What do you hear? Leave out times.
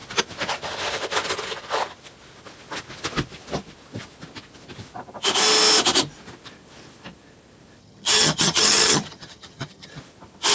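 A cordless drill-driver run in four short bursts, each with a steady motor whine, between quieter clicks and handling noise.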